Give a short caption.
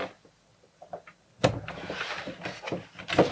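The plastic housing of a smart trash can being handled and turned over.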